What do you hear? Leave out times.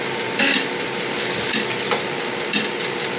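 Amiga 1200 3.5-inch floppy drive formatting a disk.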